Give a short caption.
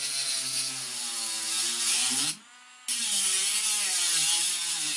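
Proxxon rotary tool grinding through the corner of a Mean Well power supply's sheet-metal casing in a series of passes with short pauses between them. Its whine dips and recovers in pitch as the bit bites into the metal.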